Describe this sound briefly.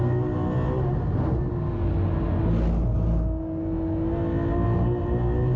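Ferrari FXX K's V12 engine running hard at high revs, heard from inside the cockpit.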